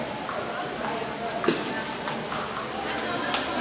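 Table tennis ball clicking off the paddles and table during a rally: a few sharp, separate taps, the loudest near the end, over a murmur of voices in the hall.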